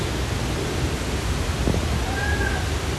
Soundscapes > Nature
Whining Ru 07/09/2022
animal, cat, cat-sound, field-recording, kitten, kitty, pet, purr, purring